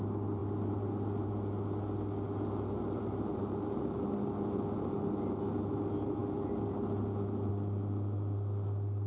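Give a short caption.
De Havilland Canada Dash 8 Q400's Pratt & Whitney PW150A turboprops at takeoff power, heard inside the cabin next to the six-bladed propeller. A deep, steady propeller drone over runway rumble during the takeoff roll.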